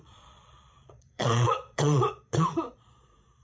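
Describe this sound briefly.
A girl's barking cough in a fit.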